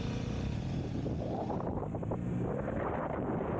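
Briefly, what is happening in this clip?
A vehicle engine running at low speed, its pitch rising and falling as it is driven into a parking lot.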